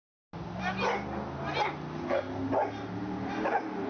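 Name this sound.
dog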